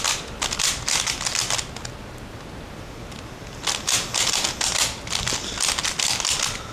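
Layers of a 3x3 Rubik's Cube being turned by hand in quick succession, a rapid run of plastic clicks and clacks. It comes in two bursts with a short pause of about a second and a half between them.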